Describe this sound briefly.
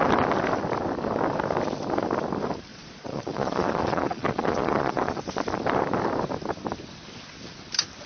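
Strong wind buffeting the microphone over choppy water.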